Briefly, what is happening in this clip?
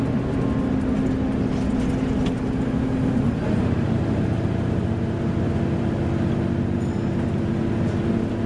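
Volvo B7TL double-decker bus heard from on board while under way: its six-cylinder diesel engine and drivetrain run with a steady whine over road rumble.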